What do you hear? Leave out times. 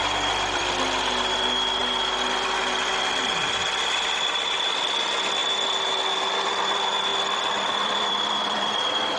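Loaded off-road timber truck and log trailer crawling through deep mud, with a steady high-pitched whine that drifts slightly in pitch over the running noise.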